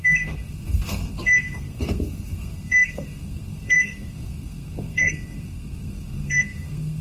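Key beeps from the touch control panel of a Bosch HMV8053U over-the-range microwave: six short, high beeps about a second apart, each confirming a key press as the settings are stepped through.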